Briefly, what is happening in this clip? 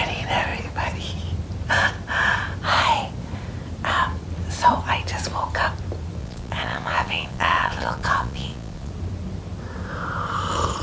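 A woman whispering in soft, breathy bursts, with a low steady hum beneath.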